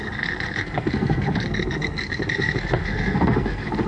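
Bats in a belfry: a dense chatter of rapid squeaks and clicks that grows busier about a second in.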